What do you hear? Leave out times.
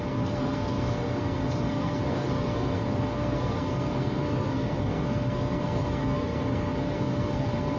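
Steady mechanical hum of a running fan or appliance, carrying several fixed tones.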